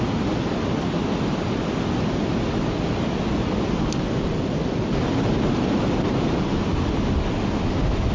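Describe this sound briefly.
Steady rush of white water pouring over a river weir, with some wind on the microphone.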